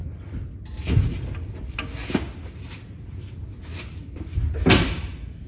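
A series of knocks and clunks, with one louder clunk about four and a half seconds in.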